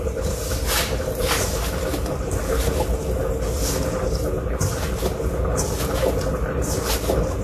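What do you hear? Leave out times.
Hands kneading flour-tortilla dough in a stainless-steel bowl: soft, irregular pats, scrapes and small clicks as the dough is pressed and folded, over a faint steady hum.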